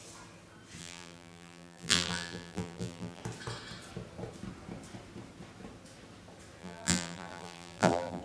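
Knocks and taps of hands working a rope of dough on a wooden board: a sharp knock about one and a half seconds in, then a run of quick light knocks for a few seconds, and two more sharp knocks near the end.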